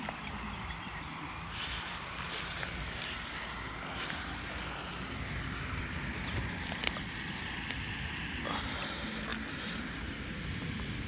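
Steady low rumble of wind on the microphone outdoors, with a few faint clicks scattered through it.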